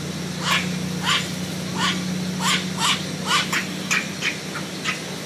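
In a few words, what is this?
animal call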